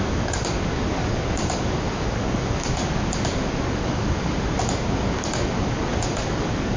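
Computer mouse button clicking: about eight short, sharp clicks, several as quick doubles, spaced roughly a second apart.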